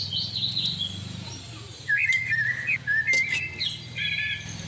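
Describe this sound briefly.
Small birds chirping and twittering, with sharp clinks of a steel spoon against a glass bowl and a metal wok as curry is served out, and a low steady hum underneath.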